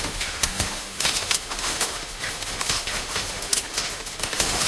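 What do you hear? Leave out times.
Rapid gunfire from several guns in a film shootout.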